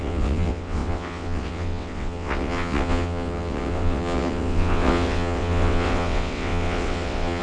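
Mountain bike being ridden down a rocky dirt trail: tyres rolling and crunching over the ground, with frequent clicks and rattles from the bike, under heavy wind rumble on the action camera's microphone.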